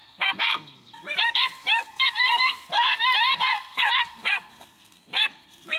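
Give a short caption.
Puppies yapping in quick, high-pitched yelps. A few scattered yips come first.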